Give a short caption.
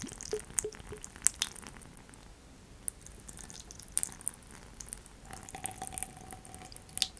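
Water poured in a thin stream from a glass carafe into a wooden bowl lined with a towel, trickling and splashing with many small drips.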